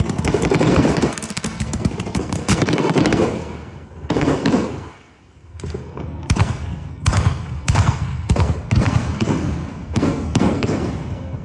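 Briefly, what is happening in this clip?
Fireworks display.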